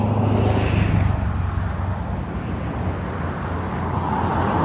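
Traffic on a busy road: a steady rumble of car tyres and engines that swells as vehicles pass, about half a second in and again near the end.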